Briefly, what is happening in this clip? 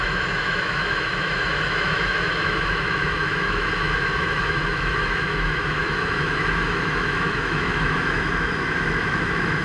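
Steady cockpit noise inside an F-15 fighter in flight.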